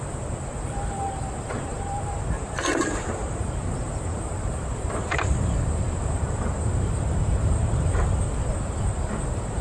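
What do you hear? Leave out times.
A steady, high-pitched insect trill, cricket-like, runs without a break.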